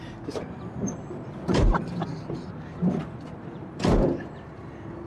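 A sticking car door being yanked at its handle: two loud clunks about two and a half seconds apart, the second the louder, with small clicks of the handle between.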